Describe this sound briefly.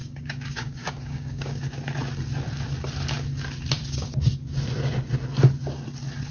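Hands crushing and squeezing dry, crumbly chalk blocks: a continuous crackling, crunching crumble of breaking pieces and powder, with a few sharper snaps.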